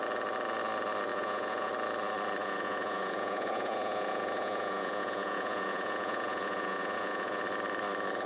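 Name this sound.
nitro engine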